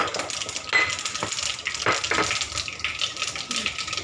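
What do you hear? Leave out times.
Mustard and fennel seeds sizzling in hot oil in a wok: a steady hiss that starts suddenly, with sharp crackling pops all through.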